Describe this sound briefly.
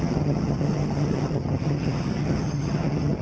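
Rough sea water churning and splashing against a ship's stern, with wind buffeting the microphone.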